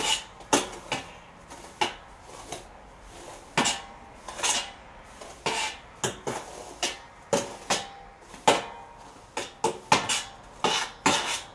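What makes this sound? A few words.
scraping tool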